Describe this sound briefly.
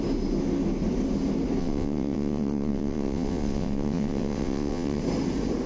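81-760A/761A "Oka" metro train running, heard from inside the passenger car.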